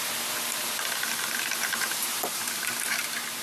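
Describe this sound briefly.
Light clicks, ticks and scrapes of hands working vacuum tubes out of their sockets in an old tube radio's chassis, with a few sharper clicks among them.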